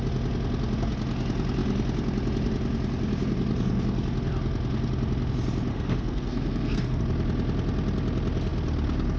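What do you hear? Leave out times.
Loader tractor's engine idling steadily with an even, unchanging hum.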